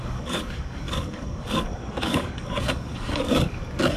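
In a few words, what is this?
fillet knife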